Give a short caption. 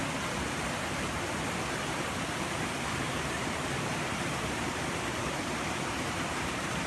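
Rain-swollen creek water rushing steadily: small waterfalls pouring over rock ledges into a pool and whitewater running between boulders, the creek running high after heavy rain.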